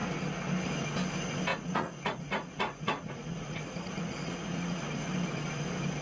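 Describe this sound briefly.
Metal lathe turning a metal ring with a single-point tool: the steady sound of the machine running and the tool cutting.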